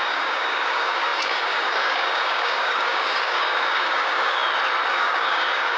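Steady hiss of background noise through a security camera's microphone, with one sharp click about a second in and two faint short falling whistles near the end.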